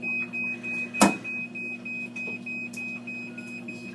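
Fresenius 2008K hemodialysis machine alarm beeping, a high tone repeating about three times a second, over a low steady hum. A single sharp knock about a second in.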